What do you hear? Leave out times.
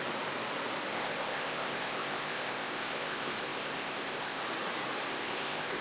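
Water pouring over low tiered limestone cascades into shallow pools of a waterfall: a steady, even rushing. A thin steady high-pitched whine sits above it.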